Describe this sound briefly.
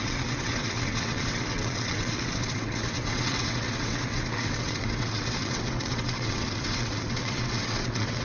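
Arc welding on steel brackets: a steady, crackling hiss over a low hum.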